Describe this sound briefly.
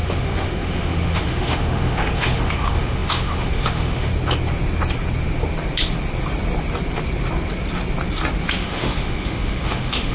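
A man chewing mouthfuls of rice and instant noodles eaten by hand, with irregular wet clicks of lips and mouth throughout, over a steady low hum.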